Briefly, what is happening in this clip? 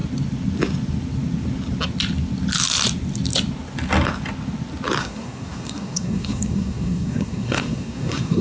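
Someone biting and chewing a leaf of grilled romaine lettuce.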